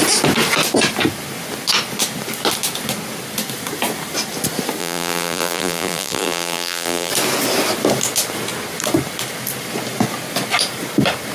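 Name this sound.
dog and goat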